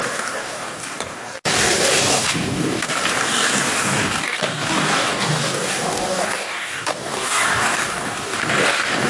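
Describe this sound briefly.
Skateboard wheels rolling over rough concrete, a continuous gritty rumble. Now and then there are sharp clacks as the board is popped and landed on tricks.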